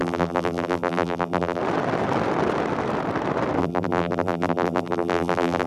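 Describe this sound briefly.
Steady rushing wind noise on the microphone, with no clear engine tone or distinct events.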